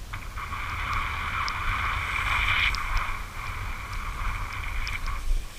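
Skis sliding over snow: a hissing scrape that starts about half a second in and stops shortly before the end, over a steady low rumble of wind on the microphone.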